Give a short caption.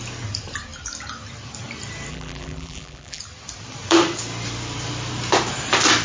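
Drinking water poured from a large plastic bottle into a glass.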